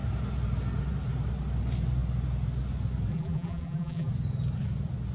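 Steady outdoor background noise: a low rumble under a high, even hiss, with no distinct events.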